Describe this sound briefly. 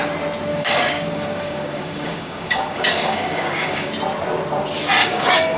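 Steel slotted spoon clinking and scraping against an iron kadai of hot frying oil.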